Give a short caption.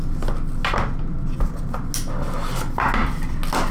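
Hands opening a cardboard trading-card box and handling the packs and cards inside. Scattered clicks, taps and rustles of cardboard and wrapper.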